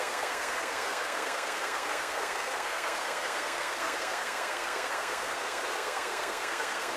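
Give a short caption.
Creek water flowing steadily: an even, unbroken rush of running water.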